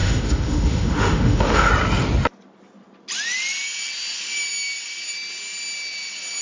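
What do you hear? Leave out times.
Light handling and rubbing, ending in a click.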